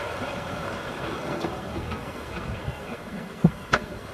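Farm tractor's diesel engine running steadily as it tows a heavily loaded trailer along a muddy track. Two sharp knocks come close together near the end.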